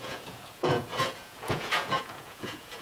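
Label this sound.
shovel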